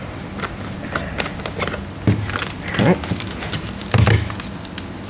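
Plastic gallon jug of white vinegar being handled and its cap worked open: crinkling and crackling of plastic, with a few knocks, the loudest a little after four seconds in.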